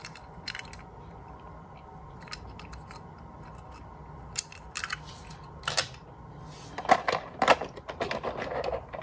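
Small toy cars being handled: scattered light clicks and knocks, a few more of them in the second half, over a low steady room hum.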